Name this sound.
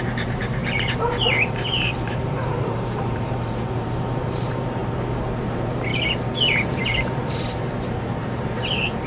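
bird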